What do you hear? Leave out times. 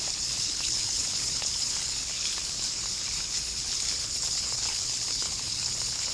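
Water gushing steadily into a pool, a constant hiss with a low steady hum beneath.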